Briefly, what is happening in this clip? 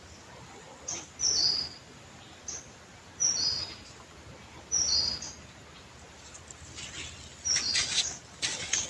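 A small bird repeats a short, high two-note chirp.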